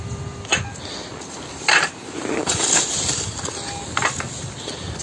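Perforated stainless-steel sand scoop digging into sand: several sharp scraping crunches, the loudest about one and a half seconds in, and a rustle of sand around the middle. A few faint short beeps from the metal detector.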